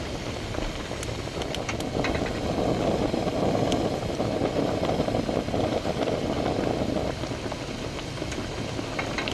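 Shabu-shabu broth bubbling in a stainless steel pot over a portable gas stove's burner: a steady bubbling hiss that swells for a few seconds and then eases, with a few faint ticks.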